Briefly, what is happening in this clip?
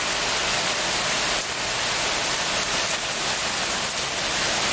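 Heavy thunderstorm rain pouring steadily.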